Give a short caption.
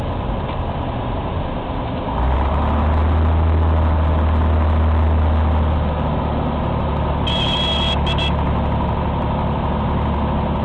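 Cessna 182T's six-cylinder Lycoming IO-540 engine and propeller, heard from inside the cockpit during a landing and rollout.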